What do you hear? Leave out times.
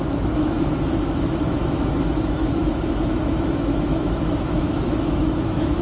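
Steady cabin noise of a Boeing 737-700 in flight on descent, heard from a window seat over the wing: its CFM56-7B turbofan engines and the rushing airflow make an even rumble with a strong low hum, unchanging throughout.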